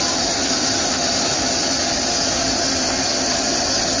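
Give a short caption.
Doosan CNC lathe running.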